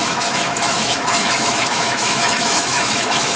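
Water aspirator running full blast to pull the rotary evaporator's vacuum: a steady rushing hiss of tap water, with a faint steady whine underneath.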